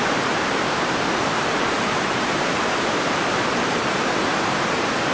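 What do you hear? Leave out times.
Steady, even rush of a flowing river.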